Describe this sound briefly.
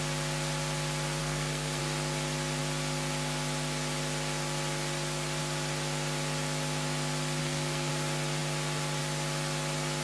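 Steady electrical mains hum: a low buzz with a ladder of overtones over faint hiss.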